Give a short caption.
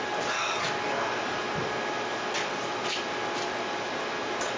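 Stick-welding arc on thin 1/16-inch exhaust pipe, a small electrode at about 35 amps, crackling and hissing in two runs.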